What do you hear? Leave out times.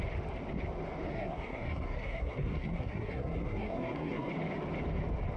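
Wind buffeting the microphone: a gusting low rumble that swells and eases.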